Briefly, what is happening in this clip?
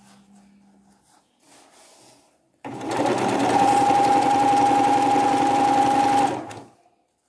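Electric domestic sewing machine stitching a seam through tea-towel fabric.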